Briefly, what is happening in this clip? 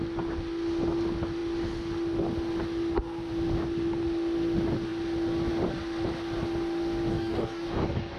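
Outboard motor running steadily at speed, pushing a long wooden dugout canoe over the sea, with water rushing along the hull and wind buffeting the microphone.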